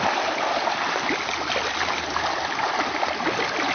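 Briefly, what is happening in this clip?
A dense mass of Nile tilapia in a floating net cage thrashing and splashing at the water surface as they are fed, a continuous churning splash full of small slaps.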